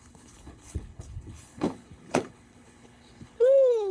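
Two sharp knocks about two seconds in, then near the end a high-pitched voice calls out once, its pitch rising slightly and then falling, about half a second long.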